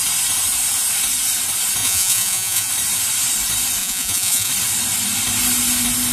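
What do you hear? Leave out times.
Oxy-fuel cutting torch hissing steadily as its oxygen jet cuts through the thick steel of a truck chassis rail.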